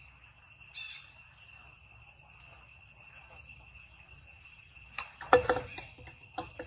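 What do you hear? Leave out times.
Steady shrill insect chorus holding several high tones.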